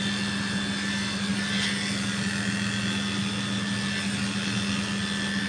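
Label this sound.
hair clippers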